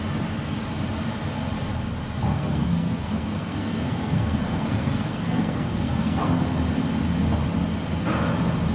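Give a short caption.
SMW traction elevator car travelling down its shaft: a steady mechanical hum with ventilation noise.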